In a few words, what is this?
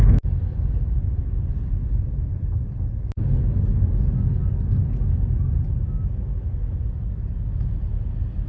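vehicle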